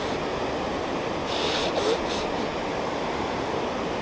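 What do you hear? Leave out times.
Steady rush of a mountain stream running below the trail.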